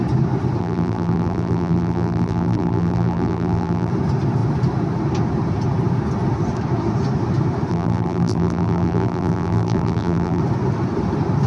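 Steady cabin noise of a jet airliner in level flight: engine and airflow noise, heaviest in the low range, with a few faint clicks.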